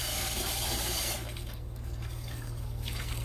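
Kitchen tap running into a stainless steel sink and over rice being rinsed in a glass dish; the tap is shut off about a second in, leaving the trickle and drips of the cloudy rinse water being poured off.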